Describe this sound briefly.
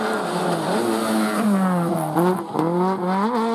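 Autobianchi A112 hillclimb car's four-cylinder engine revving hard, its pitch held high and dropping in steps at the gear changes.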